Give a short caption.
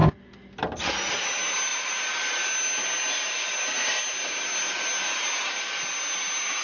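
Cordless handheld vacuum with a narrow crevice tool running steadily with a high motor whine as it sucks crumbs off the plastic floor of a fridge drawer.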